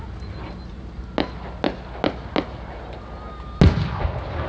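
No. 5 (about 15 cm) aerial firework shells: a sharp bang at the start, four short sharp reports in quick succession, then a louder boom about three and a half seconds in followed by a fading crackle.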